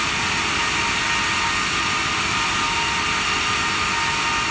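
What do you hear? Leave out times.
Rolls-Royce Trent 895 three-shaft turbofan on a Boeing 777 running steadily at high power on a ground engine run: a loud, even rush with several steady whining fan tones over it.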